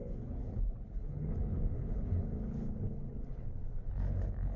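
2015 Ford Mustang GT's 5.0-litre V8 running hard, its pitch rising and falling with the throttle as the car drives through the cones.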